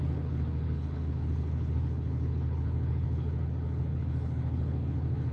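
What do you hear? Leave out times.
Engine of a Mercedes-Benz Citaro C2 G articulated bus with a Voith automatic gearbox running under way. The engine note rises and falls several times as the bus accelerates and eases off.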